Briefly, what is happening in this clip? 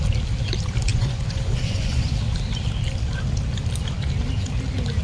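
Outdoor ambience: a steady low rumble of wind on the microphone, with faint scattered ticks and rustles.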